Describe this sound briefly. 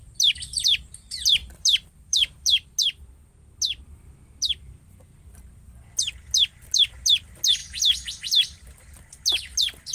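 Bar-winged prinia (ciblek) singing.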